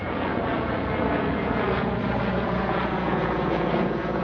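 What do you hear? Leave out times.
Mil Mi-24 helicopter flying past: its rotor and twin turboshaft engines run steadily with a high whine.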